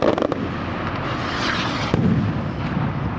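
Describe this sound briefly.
Hand-made skyrockets: a sharp bang as a rocket's shell bursts.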